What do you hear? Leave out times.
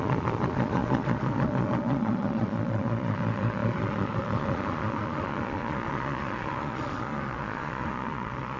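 Steady road traffic.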